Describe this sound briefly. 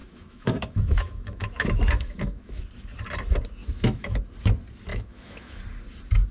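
Black plastic sink drain fittings being handled and pushed together under a sink: irregular knocks, clicks and scrapes of the trap and pipe pieces against each other and the cabinet, a few sharper knocks among them.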